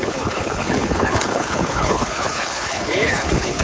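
Footsteps on a wooden footbridge, with indistinct voices of people passing close by.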